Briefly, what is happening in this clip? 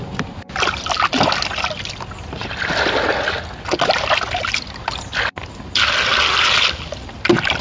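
Water scooped with a plastic dipper and poured over a pot of arrowroot tubers: four short splashing pours, with sharp knocks of the dipper between them.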